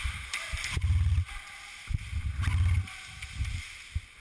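Two bursts of low, rapidly fluttering rumble, the longer one about one and a half seconds in, and a couple of sharp knocks near the end: handling and movement noise on a body- or gun-mounted action camera during close-quarters airsoft play.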